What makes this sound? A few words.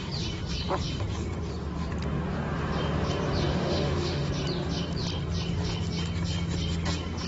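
bird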